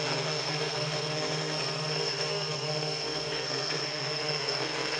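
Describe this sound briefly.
Electric octocopter's eight motors and propellers running steadily in a hover, a constant drone with a high, steady motor whine.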